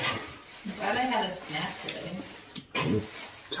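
Light clatter of tableware, with a low voice in the background.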